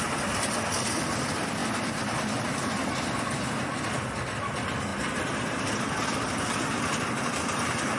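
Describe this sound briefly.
A running engine's steady, heavy low rumble, loud and unchanging, with a general crowd hubbub mixed in.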